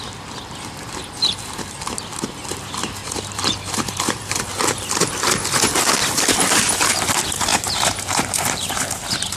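Hoofbeats of a ridden horse moving at a canter on sand footing. They grow louder as the horse passes close by about six seconds in, then fade as it moves away.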